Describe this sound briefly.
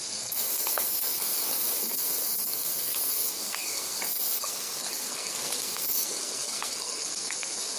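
Steady high-pitched chorus of insects in forest, unbroken throughout, with a few short faint clicks scattered through it.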